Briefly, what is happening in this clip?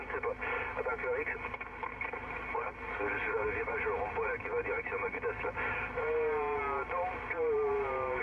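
A distant station's voice received on lower sideband through a President Lincoln II+ CB radio's speaker: thin, telephone-like speech over a steady low hum.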